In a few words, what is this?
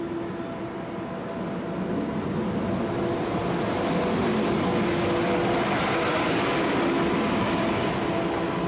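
electric train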